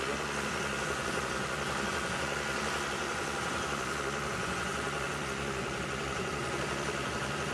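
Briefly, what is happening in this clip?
Shrimp boat's engine running at a steady, unchanging drone.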